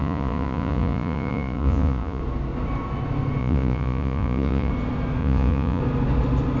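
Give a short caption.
Diesel railcar under way, heard from the driver's cab.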